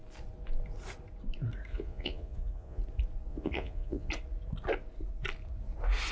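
Close-miked mouth sounds of someone biting and chewing a Gran Crispy McBacon burger: irregular wet smacks and clicks, with a fresh bite near five and a half seconds in.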